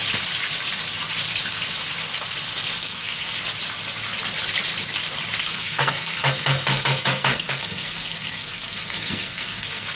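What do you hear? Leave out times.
Mumbar (rice-stuffed intestine) frying in hot oil in a pan.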